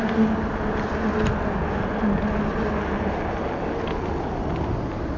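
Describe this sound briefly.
Road traffic passing alongside a bicycle, engines and tyres over steady wind rush on the microphone.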